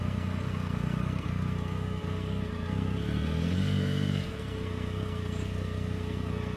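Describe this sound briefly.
2008 Triumph Speed Triple's 1050 cc inline-three engine idling steadily.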